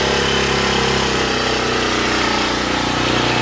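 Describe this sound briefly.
Shoulder-strap brush cutter's small petrol engine running at a steady speed, spinning its nylon line trimmer head in grass.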